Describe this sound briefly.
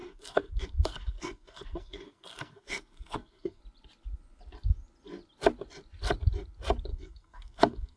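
Kitchen knife chopping on a wooden cutting board: quick, uneven cuts.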